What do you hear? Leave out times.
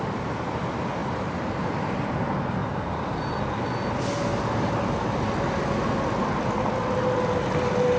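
Freeway traffic passing steadily.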